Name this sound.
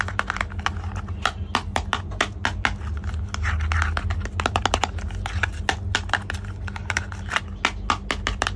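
plastic toy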